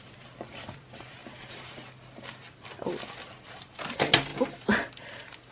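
Clear plastic packaging crinkling and rustling as a sleeved set of embroidered patches is handled and drawn out of a fabric pouch, loudest about four to five seconds in, over a faint steady low hum.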